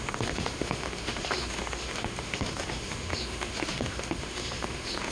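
Rain dripping from thatched eaves, heavy drops landing irregularly as separate taps on the wet ground and stones. A bird gives a short high call three times, about every two seconds.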